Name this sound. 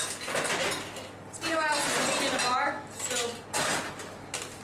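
cocktail shaker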